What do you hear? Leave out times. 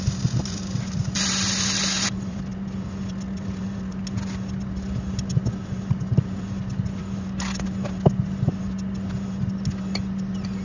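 Stuffed flatbread frying in a dry nonstick pan: light crackling and ticking over a steady low hum.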